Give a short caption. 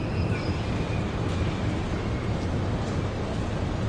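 Steady heavy rain falling, an even hiss throughout.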